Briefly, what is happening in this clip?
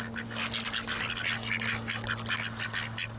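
Ducks quacking and a domestic goose honking.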